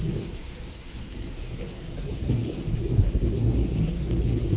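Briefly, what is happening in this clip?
Thunder rolling over steady rain.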